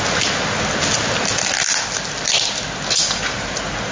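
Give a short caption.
Parcel packaging being handled and opened by hand: irregular short bursts of crackling and crinkling, over a steady background hiss.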